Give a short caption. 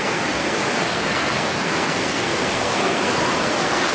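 Lake waves breaking and washing over a rocky bedrock shoreline.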